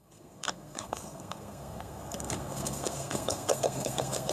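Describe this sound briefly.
Hand-handling noise of a plastic RC buggy: scattered clicks, scrapes and rattles as it is held and turned.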